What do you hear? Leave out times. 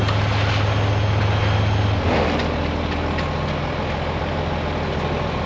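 Diesel engines of a concrete pump truck and ready-mix truck running. The engine note steps up and down in pitch several times.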